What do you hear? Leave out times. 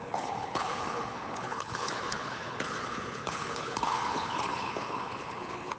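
Pickleball paddles striking a hollow plastic ball during a rally.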